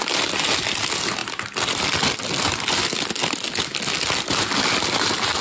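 Clear plastic bag of Lego bricks crinkling continuously as it is handled and moved about.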